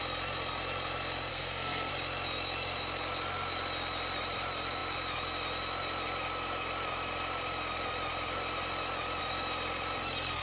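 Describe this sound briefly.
BMW K1300S inline-four motorcycle engine idling with a steady high-pitched screechy whine over it.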